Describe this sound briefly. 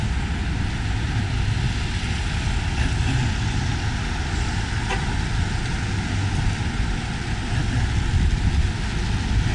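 Street traffic: cars and a pickup truck driving past, a steady low rumble of engines and tyres.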